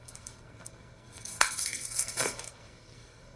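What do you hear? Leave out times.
Metallic clinking and jingling of small metal objects handled by hand, in two short bursts.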